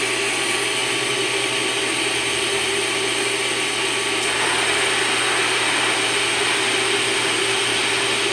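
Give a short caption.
Steady hiss with a low hum from a TIG welding setup, the argon shielding gas flowing at the torch during lift-arc welding of a steel lap joint.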